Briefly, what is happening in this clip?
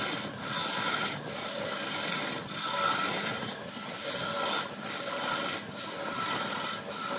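Hand-held turning tool cutting a spinning wood blank on a wood lathe: a steady rasping scrape of shavings peeling off, over a steady hum from the lathe, broken by many brief dips as the tool eases off the wood.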